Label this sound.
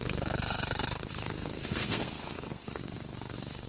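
cat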